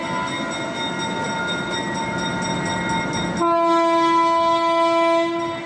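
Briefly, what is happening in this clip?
1942 GE 65-ton center-cab switcher locomotive's diesel running steadily as it pulls slowly along the track.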